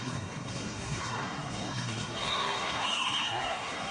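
Volleyball gym between rallies: volleyballs thudding and players' voices echoing in a large hall. There is a short high tone about three seconds in.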